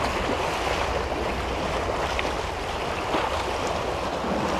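Sea surf washing against the concrete tetrapods of a breakwater in a steady wash, with some wind on the microphone.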